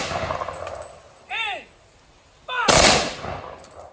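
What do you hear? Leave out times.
Three-volley rifle salute fired by a ceremonial rifle squad.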